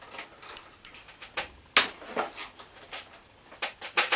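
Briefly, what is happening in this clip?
Socket ratchet wrench clicking as it undoes the valve-cover bolts on a small four-stroke scooter engine, mixed with scattered knocks and clinks of tools on metal.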